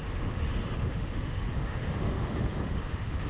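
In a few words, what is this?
bicycle riding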